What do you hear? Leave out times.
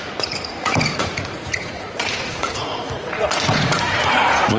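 Badminton rally: rackets striking the shuttlecock at irregular intervals, with shoes squeaking on the court.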